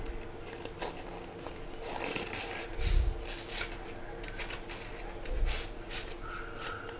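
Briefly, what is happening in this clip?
Stiff folded paper rustling and crinkling as a rolled-paper stick is pushed through the centre hole of a pleated paper umbrella canopy, with three soft low thumps of handling. A faint steady hum sits underneath.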